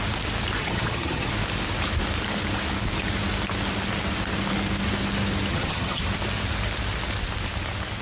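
Steady rain falling, an even hiss with scattered sharp drop ticks, dying away near the end.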